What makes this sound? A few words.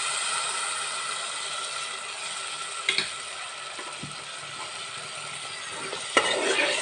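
cooking pot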